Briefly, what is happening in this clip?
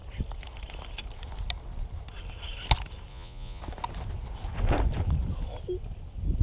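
Wind buffeting the microphone with a steady low rumble, with a few sharp clicks from handling a baitcasting rod and reel.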